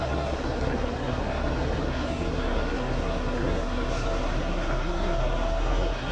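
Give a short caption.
Semi truck's diesel engine idling in an enclosed wash bay: a steady low rumble with an even hiss over it.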